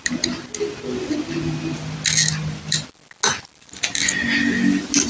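A few faint, scattered small clicks of a plastic spudger prying the flex-cable connectors off the main board of a Samsung Galaxy A20 (SM-A205) phone.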